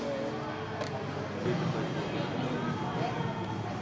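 Indistinct chatter of many voices in a busy café, steady throughout, with a light click about a second in.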